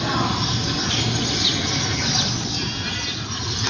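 Outdoor ambience: small birds chirping on and off over a steady background hiss.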